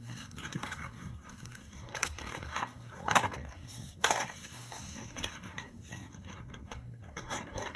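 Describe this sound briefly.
Loose sheets of paper rustling and crinkling as they are handled and shifted, with scattered light clicks and taps.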